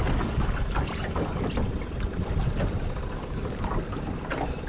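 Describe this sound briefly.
Wind rumbling on the microphone and water slapping an open aluminum skiff on a choppy sea, with scattered light clicks and knocks.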